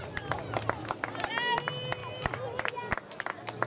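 Scattered hand clapping from a small outdoor crowd, with a few voices calling out over it.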